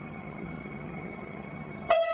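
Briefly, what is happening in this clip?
Locomotive running with a steady hum.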